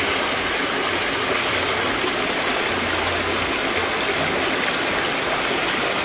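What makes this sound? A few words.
stream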